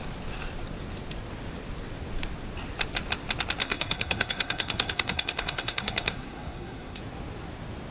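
Planet Eclipse Geo 2.1 paintball marker firing a rapid string of shots, about eleven a second for roughly three seconds, with a few single shots before and after.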